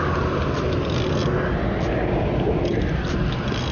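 Wind buffeting the camera microphone as a steady low rumble, with a few light, sharp clicks from the spinning reel while a hooked fish is being fought.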